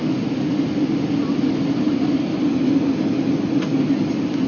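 Airbus A320 jet engine and rushing airflow heard inside the passenger cabin on the approach to landing: a steady drone with a low hum running through it.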